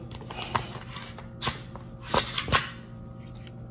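A few short clicks and knocks spread over about two seconds as a Canik METE pistol is picked up and handled over its hard case.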